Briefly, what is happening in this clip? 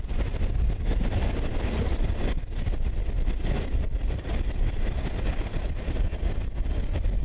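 Container freight train rolling across a steel trestle viaduct: a steady noise of wagon wheels on the rails, with wind buffeting the microphone.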